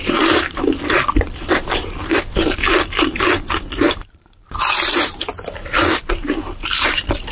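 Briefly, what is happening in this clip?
Close-miked crunching bites and chewing of crispy breaded fried shrimp: rapid crackling crunches broken by two short pauses.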